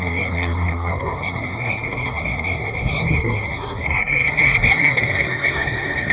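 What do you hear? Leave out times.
Stovetop whistling kettle heated by a solar parabolic mirror, whistling at the boil.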